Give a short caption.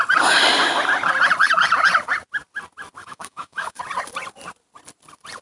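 A flock of young domestic geese chattering with rapid soft calls as they graze.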